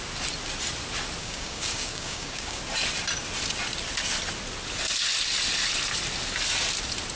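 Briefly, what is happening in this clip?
Wet concrete sliding and splattering out of a plastic bucket into formwork over a rebar cage, two rushes of it.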